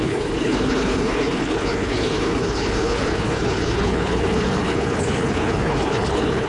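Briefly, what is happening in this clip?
Steady low drone of a helicopter's engine and rotors heard from inside the aircraft.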